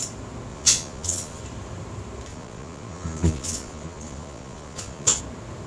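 Torque wrench and socket working on a motorcycle engine's cylinder head bolts: about six sharp metallic clicks and clinks, irregularly spaced, as the bolts are tightened to 42 foot-pounds.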